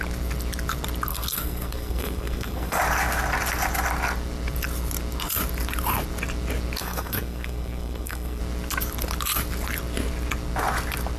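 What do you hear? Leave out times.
A person biting and chewing small fish-shaped crackers close to the microphone.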